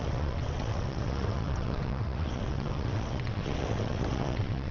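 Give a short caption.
Steady rush of wind and wet-road tyre noise from a car driving at speed in the rain, picked up by a camera mounted on the car's hood, with a strong low rumble and a few faint ticks.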